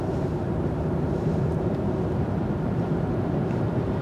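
Steady in-cabin driving noise of a 2024 Range Rover Sport P360 at highway speed: low road and tyre rumble with wind noise, as the car picks up from about 80 to 90 km/h.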